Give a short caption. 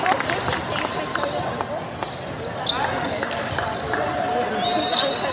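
Indoor volleyball game in a large, echoing hall: players shouting and calling during a rally, the ball being struck and bouncing, over a background of crowd chatter.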